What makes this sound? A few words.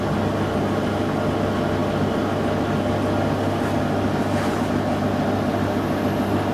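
washing machine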